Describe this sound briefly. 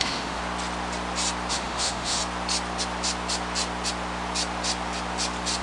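Aerosol can of spray adhesive being picked up and shaken.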